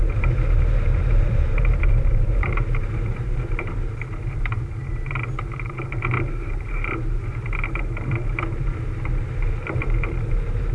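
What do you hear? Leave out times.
Wind rushing over a camera mounted on a hang glider in flight: a steady low rumble with gusty swells, and faint steady tones above it.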